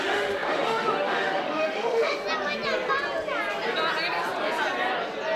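Crowd chatter: many people talking at once in a large room, with no single voice standing out.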